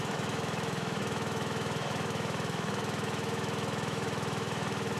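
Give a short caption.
Small gasoline engine running steadily under heavy load, driving an old Delco Remy alternator used as a light-duty welding generator.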